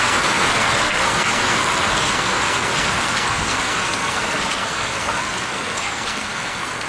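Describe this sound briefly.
Heavy rain falling: a steady hiss with scattered drop ticks, growing steadily quieter as it fades out.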